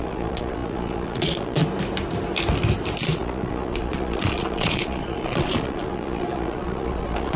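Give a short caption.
A small plastic ball clicking and clattering against a plastic basket as a kitten bats and grabs it, in irregular clicks and short flurries of knocks.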